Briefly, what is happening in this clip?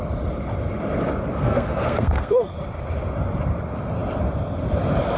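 Strong wind buffeting the microphone over surf washing on rocks.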